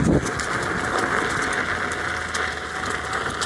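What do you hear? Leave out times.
Electric unicycle rolling off a wooden boardwalk onto a gravel trail, its tyre crunching steadily over the gravel.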